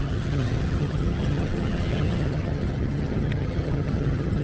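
City street traffic noise: a steady low rumble of passing vehicles with no distinct event standing out.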